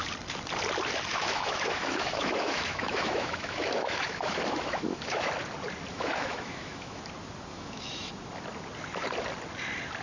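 Irregular splashing footsteps of a person wading into shallow lake water, then it goes quieter with only a couple of faint splashes.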